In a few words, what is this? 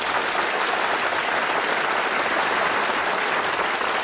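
audience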